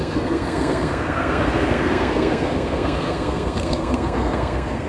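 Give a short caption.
Wind on the microphone and sea against a concrete seawall.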